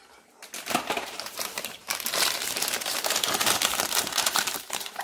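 Plastic snack wrapper crinkling as it is handled, starting about a second in and keeping on steadily.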